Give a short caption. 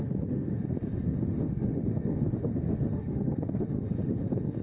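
A loud, steady low rumble of noise that does not change.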